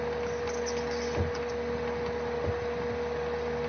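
Steady electrical hum over quiet room tone, with faint rustling of hair as a braid is undone by hand and two soft thumps, about one and a half and two and a half seconds in.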